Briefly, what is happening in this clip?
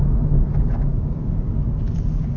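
Car cabin noise while driving: a steady low rumble of engine and road.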